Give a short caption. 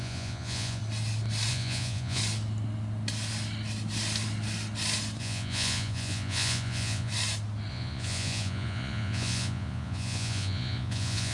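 Stiff push broom scrubbing dry absorbent powder back and forth over asphalt, in quick repeated strokes, over the steady low hum of an idling vehicle engine.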